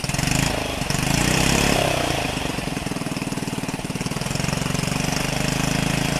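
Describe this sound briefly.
Vintage Briggs & Stratton single-cylinder engine on a Fox Sprite minibike, fitted with a newly added Tecumseh carburettor, running on a stand.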